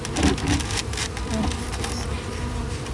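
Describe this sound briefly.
Honeybees buzzing around the hive.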